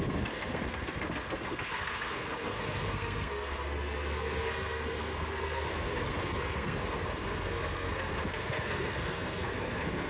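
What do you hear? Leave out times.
Shantui DH17B2 crawler bulldozer at work: its diesel engine runs steadily under load while the steel tracks clatter.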